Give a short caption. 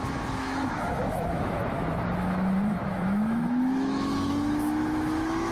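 Nissan 180SX drift car's engine heard from inside the cabin, held at high revs through long drifts. The revs dip and climb again several times between corners, with tyres squealing.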